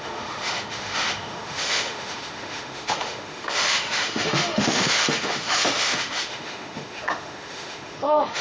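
Someone bouncing on a trampoline: the mat and springs give soft thuds roughly once a second, with a louder landing about four and a half seconds in.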